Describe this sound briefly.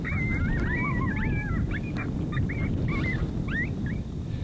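Coyote vocalizations: a burst of quick, high yips and short wavering howls that thins to scattered single yips, over a steady low wind rumble on the microphone.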